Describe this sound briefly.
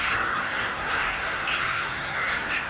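A flock of birds calling over and over, a dense and continuous chorus of short calls.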